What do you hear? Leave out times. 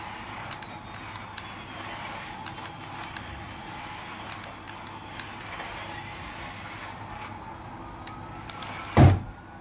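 Toy Airbus A380 airliner driving across a tiled floor, its small motor whirring with a repeated rising whine and scattered clicks.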